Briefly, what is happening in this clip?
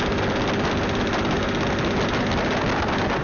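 Vehicle engine running at a steady pitch, mixed with wind noise, heard from inside the moving vehicle.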